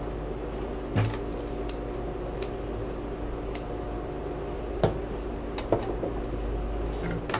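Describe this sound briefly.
Scattered short clicks and knocks of thread cones and scissors being picked up and set down at an overlock machine.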